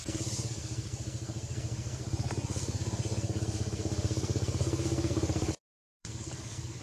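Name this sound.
engine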